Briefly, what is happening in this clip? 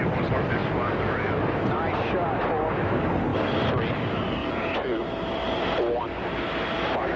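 Steady AH-64 Apache helicopter engine and rotor noise heard from the cockpit, with crew voices talking over the radio intercom during a target run.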